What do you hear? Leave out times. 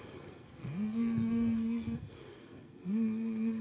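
A woman humming a slow tune with her mouth closed: two long held notes.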